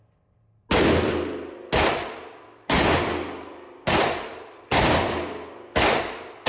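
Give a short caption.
Fourteen single gunshots on an indoor shooting range, each ringing off the walls as it dies away. One shot comes alone.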